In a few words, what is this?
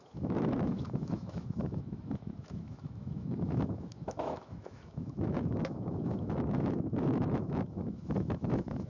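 footsteps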